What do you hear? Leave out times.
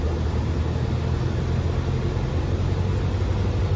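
Single-engine Cessna 172's piston engine and propeller droning steadily as heard inside the cabin, at reduced power on final approach to land.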